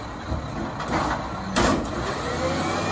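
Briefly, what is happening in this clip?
GMC WX64 garbage truck's engine running and revving up and down several times, with sharp bangs and clanks throughout.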